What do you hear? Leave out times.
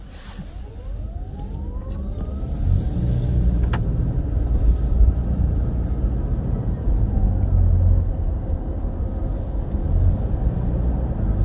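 Car interior noise during a three-point turn: a low engine and tyre rumble with scattered clicks and knocks and a few brief tones.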